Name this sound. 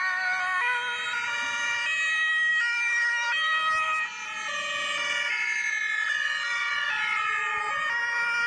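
ambulance siren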